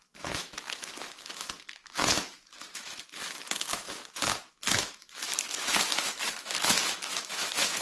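Plastic mailing bag crinkling and rustling as it is handled and opened, in irregular loud crackles.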